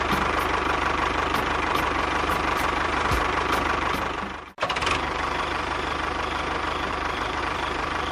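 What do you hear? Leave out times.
Tractor engine running steadily at idle with a knocking beat.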